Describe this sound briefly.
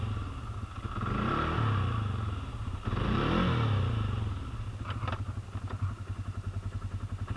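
Can-Am ATV engine revving up and down over and over as the quad is ridden across rough, snowy, muddy ground, with knocks and rattles from the machine.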